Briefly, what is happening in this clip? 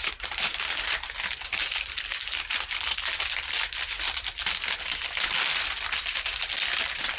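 Brown paper bag crinkling and rustling as gloved hands fold and pull it open around a football.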